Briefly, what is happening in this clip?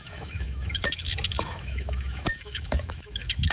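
Steel cleaver chopping garlic and chilli on a wooden chopping board: a few single knocks.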